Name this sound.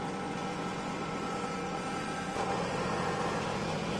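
engine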